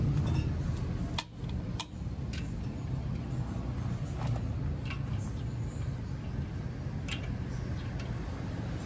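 Steady low hum of an engine running, with scattered sharp metallic clinks as wheel nuts are handled and threaded onto the studs of a truck wheel.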